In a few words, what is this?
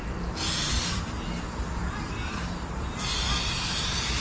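spray can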